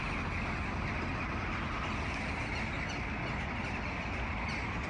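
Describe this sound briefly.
Steady road-traffic noise.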